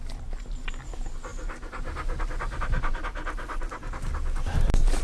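A dog panting fast and evenly, several breaths a second. Near the end there is one sharp thump.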